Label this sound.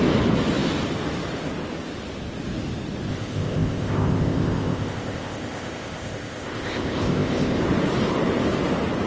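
ocean surf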